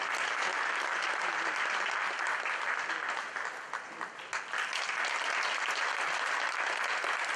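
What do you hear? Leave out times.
Sustained applause from a crowd of many hands clapping.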